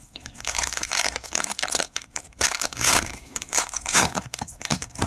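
A trading card pack's wrapper being torn open and crinkled by hand: a run of crackling and rustling, with one sharp crackle near the middle.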